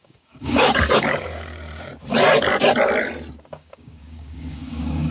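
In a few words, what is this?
trapped animal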